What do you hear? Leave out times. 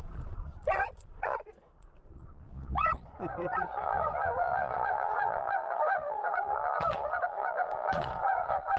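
A flock of geese honking.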